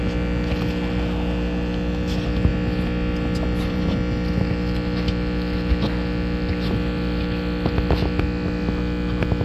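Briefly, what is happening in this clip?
Steady electrical hum from a powered-up QROTECH QRO-401 exhaust gas analyzer, with a few faint clicks as its handle filter and rubber fitting are handled.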